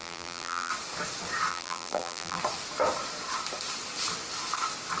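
Onion, garlic and spices sizzling in a frying pan while a spatula stirs and scrapes them round, in repeated strokes against the pan, the sizzle swelling about half a second in and a sharp knock of the spatula about three seconds in.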